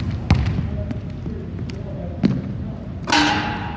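Basketball being dribbled on a hardwood gym floor during a step-back move: a few sharp bounces at uneven spacing, echoing in the hall. A louder impact with a brief ringing comes near the end.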